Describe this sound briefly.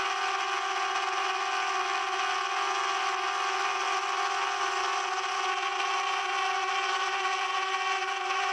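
Drone propellers and motors whining steadily in flight, a noisy pitched drone.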